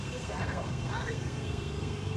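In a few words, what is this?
vehicle engine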